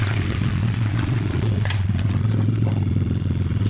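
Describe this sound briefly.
MRF 140 RC Big pitbike's single-cylinder four-stroke engine running while the bike is ridden off-road.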